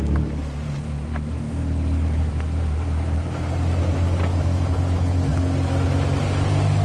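Porsche Carrera GT's V10 engine with a straight-pipe exhaust, running at low revs as the car rolls slowly past. It is a loud, deep, steady engine note that grows louder from about three and a half seconds in.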